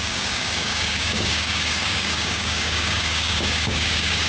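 Chicken pieces frying in curry spices in a frying pan, sizzling steadily while a wooden spatula stirs them, with a few light knocks of the spatula against the pan.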